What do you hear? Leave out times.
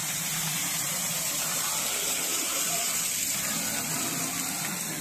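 Water falling from an artificial rock waterfall and splashing onto stones and into a shallow pool.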